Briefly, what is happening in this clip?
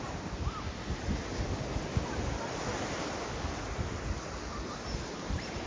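Surf from a rough sea breaking on a sandy shore, with wind rumbling on the microphone.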